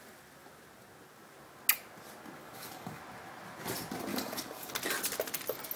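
Small clicks and rustling from dogs moving about and a handheld camera being carried. There is one sharp click about one and a half seconds in, then a busy run of taps and rustles in the last two and a half seconds.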